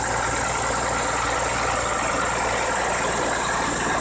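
M929A2 5-ton truck's Cummins 6CTA8.3 turbo-diesel running steadily at high idle, being warmed up to operating temperature to pressure-test a freshly regasketed radiator.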